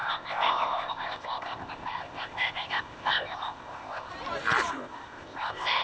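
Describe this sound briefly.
Women footballers shouting calls to each other across the pitch during open play: many short, high-pitched shouts.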